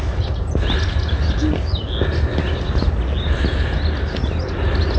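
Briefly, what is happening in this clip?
Footsteps on stone steps and cobblestones, a run of short scuffs and taps at a walking pace.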